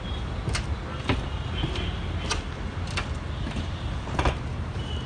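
Steady low rumble of open-air background noise, with scattered sharp clicks at irregular intervals and a few brief high chirps, the longest near the end.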